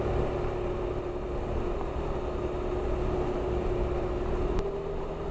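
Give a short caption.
Suzuki Burgman 400 scooter's single-cylinder engine running at a steady riding speed, with wind and road rumble on the microphone.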